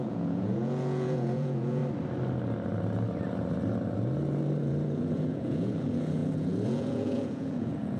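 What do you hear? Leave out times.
Chevy mega truck's engine revving up and down over and over as it churns through a mud bog.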